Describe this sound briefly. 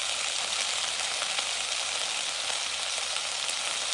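Chopped daikon, carrot and sausage stir-frying in oil in an enameled cast-iron pot: a steady sizzle that slowly grows louder.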